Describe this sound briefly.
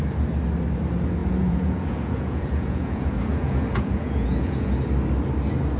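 Steady low engine rumble.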